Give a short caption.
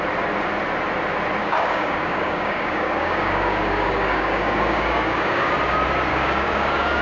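Busy city street traffic, steady.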